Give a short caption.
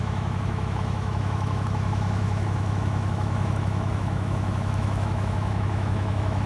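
A motor boat's engine running with a steady low drone, slowly growing louder.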